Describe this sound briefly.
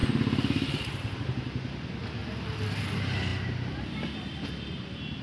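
Street traffic.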